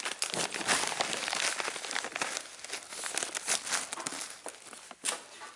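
Plastic parts bag crinkling and rustling in a hand, a dense run of small crackles that thins out in the second half.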